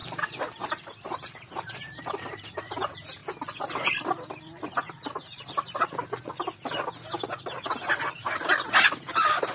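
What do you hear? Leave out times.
A flock of chickens feeding: constant high peeping from young birds over hens clucking, with scuffling and an occasional flap of wings.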